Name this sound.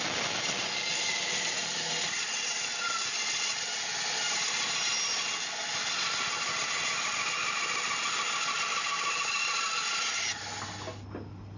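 power saw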